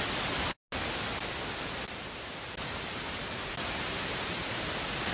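K6 white noise machine playing a steady white-noise hiss. It cuts out for a moment about half a second in, then resumes a little quieter and less bright, stepping slightly up and down in level.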